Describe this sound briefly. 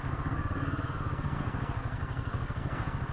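Royal Enfield Himalayan 450's single-cylinder engine running steadily as the motorcycle rides a rough off-road trail.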